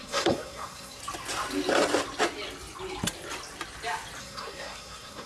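Handling noise from repotting a root cutting: hands pressing potting soil into a cut-down plastic jug set in a foil tray, giving scattered sharp clicks, taps and rustles. The sharpest click comes about half a second in, with a cluster of rustling taps a little later.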